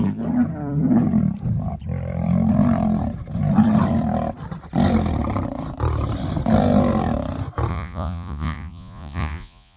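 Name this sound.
lion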